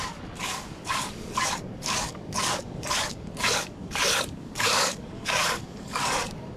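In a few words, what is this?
scraping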